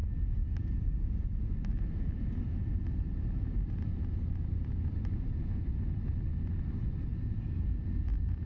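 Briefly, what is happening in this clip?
Cabin noise of a Boeing 777-300ER on its takeoff roll: its GE90 engines at high thrust over a steady deep rumble from the runway, with a faint steady whine above.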